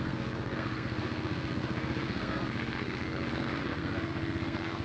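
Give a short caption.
Cessna T210M Turbo Centurion's turbocharged Continental six-cylinder engine and propeller running steadily at low power on the ground.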